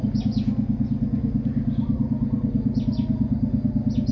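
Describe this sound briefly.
A small engine running steadily, a low, even drone with a fast pulse.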